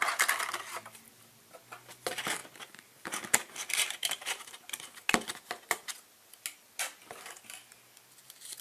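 Clear plastic display case of an N gauge model wagon being handled and prised open: irregular crinkles, clicks and taps of thin plastic. The busiest bursts come about half a second in and around three and a half seconds in.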